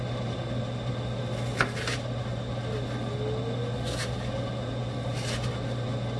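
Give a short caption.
Chef's knife slicing spring onion on a bamboo cutting board.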